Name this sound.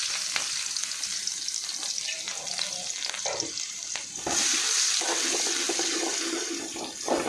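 frying vegetables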